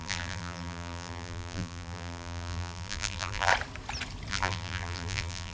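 Rubber waders stepping through shallow muddy water with small splashes and sloshing as a freshly caught crucian carp is put into the water, with one louder splash about three and a half seconds in.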